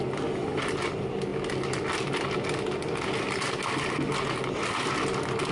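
Plastic zip-top bag crinkling and rustling in short bursts as it is handled and the fish is pushed into it, with a few light clicks, over a steady low hum.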